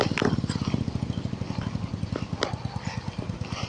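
Small engine of a 100cc mini chopper motorcycle running with a fast, even putter, slowly getting fainter as the bike rides off. Two sharp knocks come near the start and another one about two and a half seconds in.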